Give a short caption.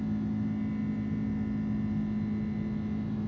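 Boeing 767-400(ER) turbofan engines at climb thrust, heard from inside the cabin beside the wing: a loud, steady drone with a strong low hum and several higher steady whining tones over a rushing rumble.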